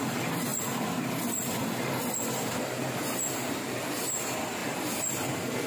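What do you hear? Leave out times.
Heidelberg offset printing press running.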